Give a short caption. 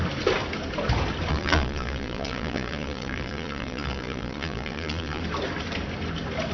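Bathtub tap running, water pouring steadily into the tub. A few short, louder knocks or splashes stand out from it.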